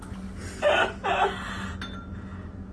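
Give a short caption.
Short laughs and gasps.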